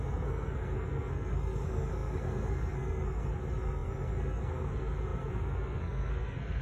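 Steady loud low rumble on a ferry's open deck under way: the ship's engines and machinery with wind on the microphone, and a faint steady hum running through it.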